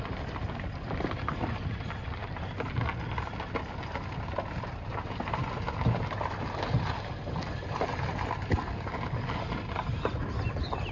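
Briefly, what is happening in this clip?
A vehicle on the move.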